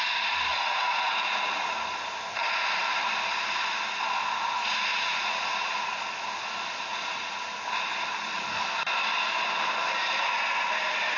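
Ice rink ambience: a steady hiss with several louder scraping swells of hockey skates on the ice, each lasting about a second, and a single sharp click about nine seconds in.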